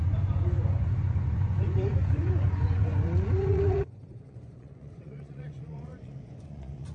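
Pickup truck engine idling with a loud low rumble while people talk nearby. It cuts off suddenly about halfway through, leaving quiet outdoor background with faint sounds.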